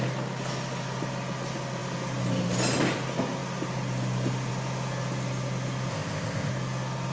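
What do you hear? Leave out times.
Wheeled hydraulic excavator's diesel engine running steadily while demolishing a house, with a few sharp clanks and crashes of rubble.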